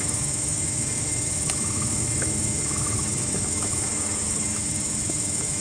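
Steady summer field ambience: insects droning at a high pitch, with a low rumble underneath and a few faint ticks.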